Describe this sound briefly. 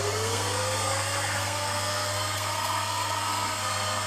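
Milling machine drilling 5.2 mm clearance holes in aluminium plate with a twist drill: after a few knocks.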